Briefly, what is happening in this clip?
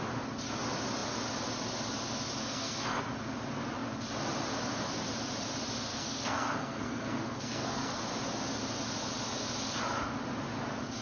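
Hot water extraction carpet cleaning wand drawn across carpet: a steady suction hiss and drone through the vacuum hose.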